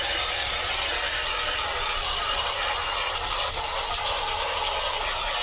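Garden hose jet spraying onto a cedar shake shingle with a steady hiss, rinsing the cleaning solution and loosened fungi off the wood at ordinary garden-hose pressure.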